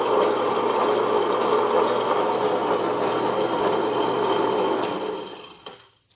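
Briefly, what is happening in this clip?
Ultra Perfect S wet grinder running empty: its two granite stones roll dry in the stainless drum, giving a steady grinding rub over the motor's hum.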